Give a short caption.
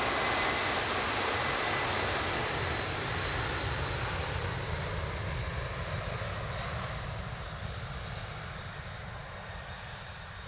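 Boeing 747's four jet engines running at takeoff power on the takeoff roll.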